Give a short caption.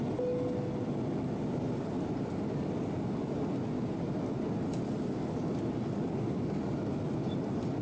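Loud, steady cabin noise of an Airbus A330-200 from a window seat behind the wing: its Rolls-Royce Trent 700 engines running at takeoff power through the takeoff roll, liftoff and initial climb.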